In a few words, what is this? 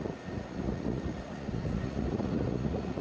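jet engine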